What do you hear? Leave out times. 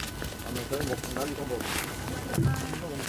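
Small clicks from a soju bottle's screw cap being twisted open.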